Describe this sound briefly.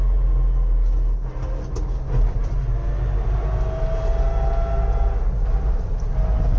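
Cab noise of an electric-converted Puch Pinzgauer rolling downhill in fourth gear: a steady low rumble from the road, with a faint gear whine from the transmission that drifts in pitch. The electric motor itself is almost silent.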